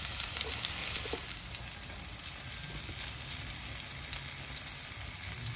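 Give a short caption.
Eggplant slices frying in hot oil in a pan.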